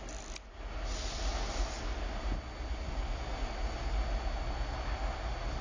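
R160 subway train pulling away from the station into the tunnel: a steady low rumble of the train running on the rails. There is a brief dropout just under half a second in.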